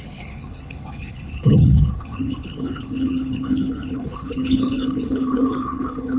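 Low rumble of a moving car, with a single heavy thump about two seconds in, then a steady low hum that wavers in level.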